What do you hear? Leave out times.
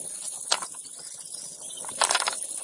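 A folded pad rubbed back and forth by hand over a brass cleaver handle.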